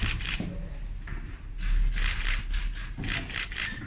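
Camera shutters clicking in rapid bursts, four or five quick volleys about a second apart, after a sharp knock right at the start.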